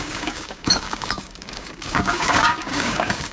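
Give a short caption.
Aluminium drink cans clinking and rattling against each other as they are pulled out of garbage bags by hand, with plastic bags rustling and glass clinking now and then.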